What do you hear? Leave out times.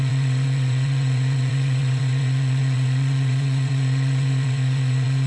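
Electric pusher motor and propeller of a Skywalker 1900mm FPV plane, heard from the onboard camera, droning steadily in flight.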